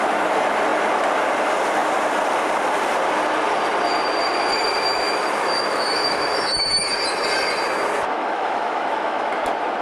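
Passenger coaches of a Class 47–hauled charter train rolling slowly past along a station platform with a steady rumble of wheels on rail. High wheel squeal comes in about three and a half seconds in and lasts about four seconds before the sound drops back.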